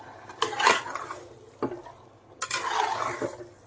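A spatula stirring chicken pieces through thick masala in a pressure cooker: two long, wet scrapes against the pot, with a few short clacks in between.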